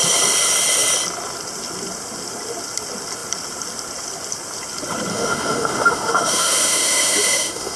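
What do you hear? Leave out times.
Diver's scuba regulator breathing underwater.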